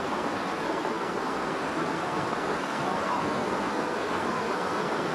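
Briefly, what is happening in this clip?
Steady rushing of a shallow, flowing river.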